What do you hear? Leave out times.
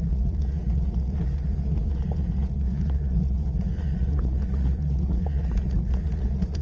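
Steady low rumble of wind buffeting a bike-mounted camera's microphone, mixed with tyre noise on coarse tarmac, while cycling uphill.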